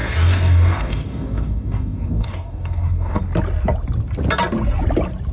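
Water poured from a jug into a pot of mutton curry, the pour stopping a little over half a second in. Then scattered short pops as the pot heats over a wood fire.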